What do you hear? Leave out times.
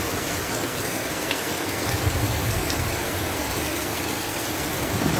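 Heavy rain falling steadily on the ground and surroundings, an even hiss of drops.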